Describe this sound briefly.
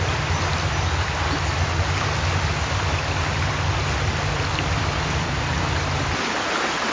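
Shallow stream flowing over stones, a steady rushing of water.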